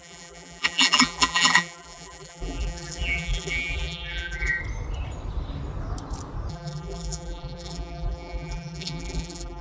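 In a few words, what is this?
birdsong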